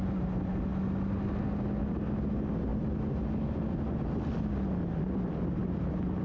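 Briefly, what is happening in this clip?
Yamaha R15M's single-cylinder engine running steadily at cruising speed under a heavy rush of wind noise.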